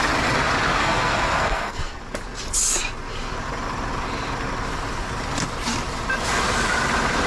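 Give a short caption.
Truck's diesel engine idling steadily close by.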